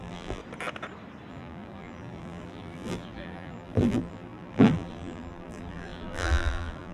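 A few soft thumps and scuffs against a cardboard box: two stronger knocks about three and a half and four and a half seconds in, then a longer scraping rustle near the end, with faint ticks before them.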